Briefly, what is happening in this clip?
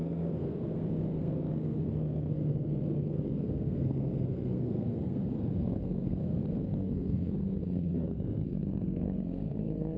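Car engine and road noise at a steady cruise.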